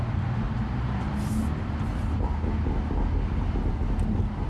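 BMW 335i's turbocharged N55 inline-six engine and exhaust, fitted with a catless downpipe, running on the move and heard from inside the cabin as a steady deep rumble. A brief hiss comes about one and a half seconds in.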